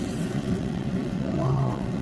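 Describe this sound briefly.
Beef grilling over charcoal: a steady sizzle and hiss over a low hum.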